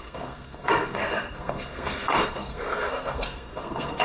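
A spoon scooping ice cream from a cup, with light scraping and two sharp clicks of the spoon against the container about a second and two seconds in.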